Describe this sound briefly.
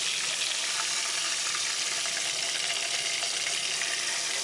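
Wild boar bone-in ribs sizzling in oil in a frying pan.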